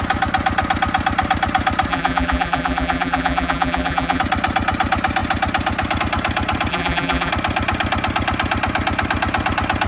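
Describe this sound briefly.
Single-cylinder diesel engine of a small 13 hp tracked tractor running steadily, an even, rapid chugging of firing beats.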